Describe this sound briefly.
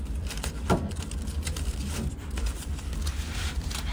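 Kittens scuffling as they play-wrestle: light scratching and scrabbling with a handful of sharp taps.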